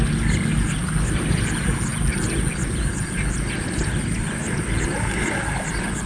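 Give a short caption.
Outdoor pondside ambience.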